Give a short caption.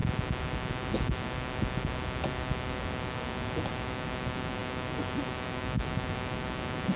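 A faint steady hum made up of many even tones.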